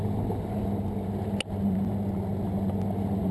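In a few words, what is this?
outboard motor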